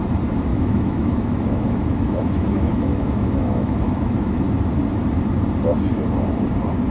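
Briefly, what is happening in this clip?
Steady low rumble inside a running car's cabin.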